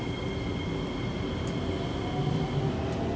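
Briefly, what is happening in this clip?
Metro train standing at a platform with its doors open: a steady hum from its idling equipment.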